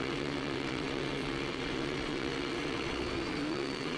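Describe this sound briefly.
Syma X5C quadcopter's small electric motors and propellers whining steadily, picked up close by the drone's own camera. The pitch dips briefly and recovers several times.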